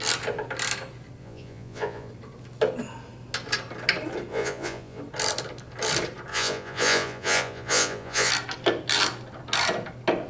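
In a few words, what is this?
ratchet wrench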